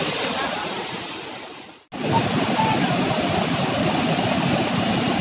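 Waterfall rushing: a steady noise of falling water. It fades out about one and a half seconds in, breaks off for a moment, then comes straight back at an even level.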